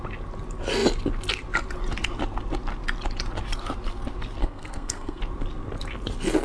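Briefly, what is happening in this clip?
Close-miked mouth sounds of eating: wet biting and chewing of headless peeled shrimp in spicy marinade and of crunchy gongcai stems, with many short crunches and clicks throughout.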